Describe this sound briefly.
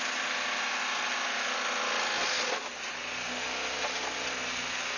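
Ford Falcon XE's 250 cubic-inch (4.1 L) straight-six engine running hard and steadily, deliberately being run to destruction as it begins to smoke.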